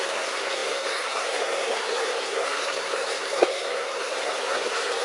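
Steady rushing of flowing water, with one short knock a little under three and a half seconds in.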